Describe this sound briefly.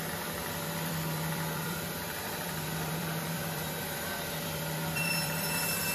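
Edge banding machine running idle.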